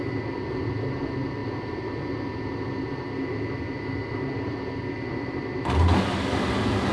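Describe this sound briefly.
Washing machine running: a steady mechanical hum from its motor and drum with a faint steady high tone.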